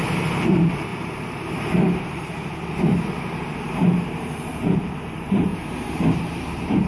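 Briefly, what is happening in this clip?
LMS Ivatt Class 2MT 2-6-0 steam locomotive 46512 starting a train.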